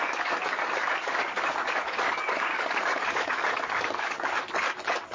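Crowd of guests applauding, dense clapping that thins to scattered claps near the end.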